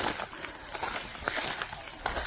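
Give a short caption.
Footsteps of people in sandals walking on a dry dirt and grass trail: a scatter of light scuffs and crunches.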